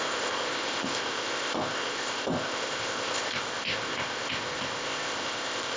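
Black leather cowboy boot heels knocking on a hard tiled floor as the wearer steps in and stands, several sharp footfalls at uneven intervals, the two loudest in the first half, over a steady hiss.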